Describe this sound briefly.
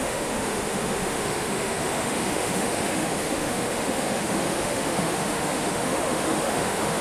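River water rushing over rocky rapids just above a waterfall: a steady, even rush with no break or change.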